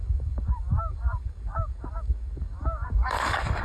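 Geese honking as they fly in: short, repeated honks in small clusters, over a low rumble. Near the end a loud rush of noise comes in.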